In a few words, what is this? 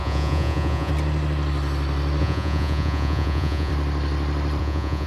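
engine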